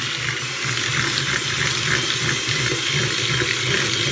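Electric hand mixer running steadily, its beaters whisking eggs and sugar in a bowl, beating them toward the pale, fluffy stage.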